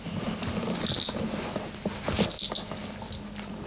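Small metal bell on a dog's collar jingling as the dog moves its head: two short, bright jingles about a second and a half apart, and a fainter one near the end, over soft rustling.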